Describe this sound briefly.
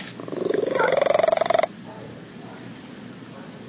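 Tabby cat purring close up, in long rounds with short pauses between them, and a few small clicks in the first pause.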